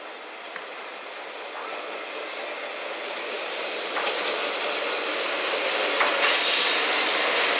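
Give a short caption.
JR West KiHa 47 series diesel railcars running into a station: the diesel engines and the wheels on the rails grow louder as the train approaches. The sound is loudest as the cars pass.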